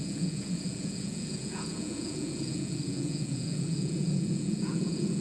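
Outdoor ambience on an old camcorder microphone: a steady low rumble with steady high whining tones throughout, and a short faint chirp about every three seconds.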